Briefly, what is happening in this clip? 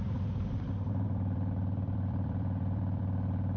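2001 Harley-Davidson Road King's Twin Cam 88 V-twin running steadily under way.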